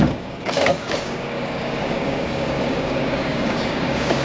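Volvo FH 540 truck's inline-six diesel running, heard from inside the cab as a steady drone with a faint hum. A sharp knock right at the start and a smaller one a little under a second in.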